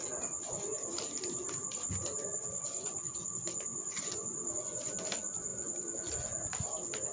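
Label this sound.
cricket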